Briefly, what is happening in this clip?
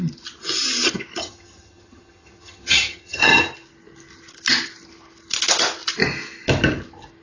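Someone eating cooked snow crab: irregular cracks and clicks of shell being broken and picked apart, with clatter on a plate.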